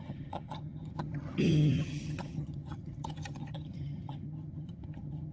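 Small clicks and scrapes of hands working a plastic brake pedal position sensor into place on the brake pedal bracket under the dash, with a short grunt falling in pitch about one and a half seconds in, over a steady low hum.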